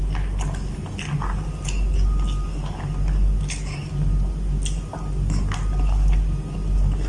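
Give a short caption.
A person chewing a mouthful of food, with many short mouth clicks scattered throughout, over a steady low hum.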